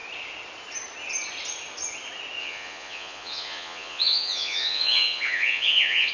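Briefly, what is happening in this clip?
Songbirds singing outdoors: a run of varied, quick whistled and chirping phrases that sweep up and down in pitch.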